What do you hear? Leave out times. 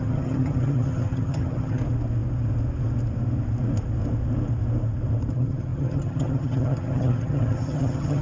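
Steady wind rush on the microphone and tyre roar from road bicycles riding at speed in a tight race pack, a constant low rumble.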